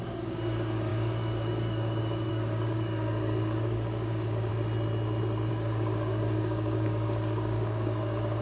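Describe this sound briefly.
JCB backhoe loader's diesel engine running steadily as the machine works its backhoe, digging soil and loading it into a trailer. A deep, even engine hum.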